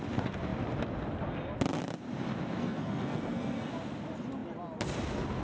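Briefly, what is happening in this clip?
Aerial fireworks display.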